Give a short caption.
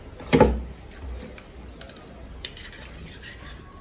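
Close-up eating sounds: soft wet chewing and squishing of rice and curry mixed by hand.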